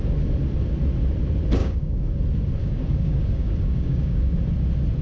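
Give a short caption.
Cockpit noise of an Airbus airliner rolling out along the runway just after touchdown: a loud, steady low rumble.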